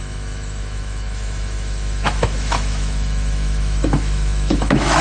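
Steady low room hum, with a handful of light knocks and clicks in the second half, coming closer together near the end.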